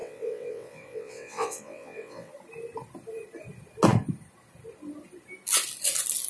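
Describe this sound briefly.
Small metal and plastic parts of a Beyblade Metal spinning top clicking and clinking as they are handled and fitted together.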